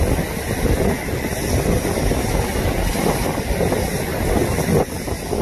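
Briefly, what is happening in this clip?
Wind buffeting the microphone over the constant rush of large lake waves breaking against a concrete seawall.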